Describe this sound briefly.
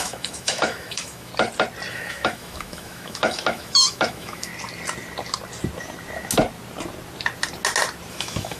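Young kittens and their mother cat moving about a blanketed pen: scattered small clicks and rustles, with faint cat sounds here and there.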